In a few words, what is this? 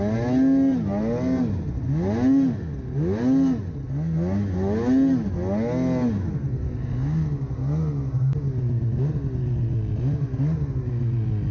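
snowmobile engine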